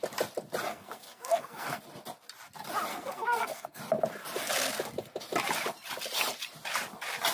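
Wet concrete being worked by hand over a steel rebar mesh: a run of short, irregular rough scraping strokes and clicks as tools drag and push the mix.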